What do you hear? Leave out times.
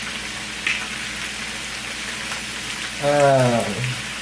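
Food sizzling in a frying pan, a steady hiss with fine crackles.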